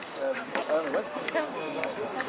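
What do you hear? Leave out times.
Footballers shouting and calling to each other across an open pitch during play, with a few sharp knocks of the ball being kicked.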